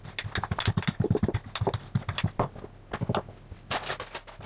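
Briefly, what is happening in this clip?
Wooden rolling pin rolling out dough on a granite worktop: a quick, irregular run of clicks and knocks.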